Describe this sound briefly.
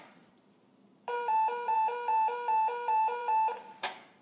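Fire department dispatch alert tones over a loudspeaker.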